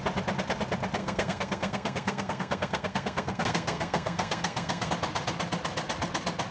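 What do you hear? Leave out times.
An engine running steadily with a rapid, even beat.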